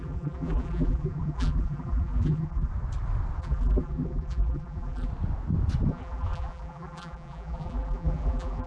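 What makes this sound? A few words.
footsteps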